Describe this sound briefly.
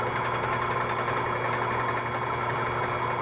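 SpeedWinder AL-130 line winder's electric motor running at a steady speed, spinning a spinning-reel spool as line winds onto it: a loud, even machine hum that does not change.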